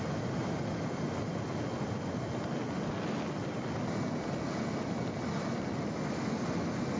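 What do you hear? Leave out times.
Steady rush of wind over a ParkZone RC Spitfire's onboard camera in flight. The model's electric motor and propeller hum underneath, their pitch shifting now and then with the throttle.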